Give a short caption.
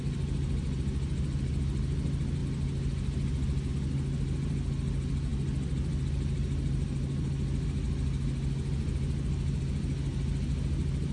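Helicopter in flight heard from on board: turbine and rotor noise as a loud, unchanging drone with a strong low hum.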